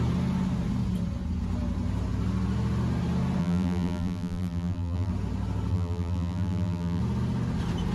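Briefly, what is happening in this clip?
Twin-turbo destroked 6-litre V8 of a 1957 Chevy pickup heard from inside the cab while driving.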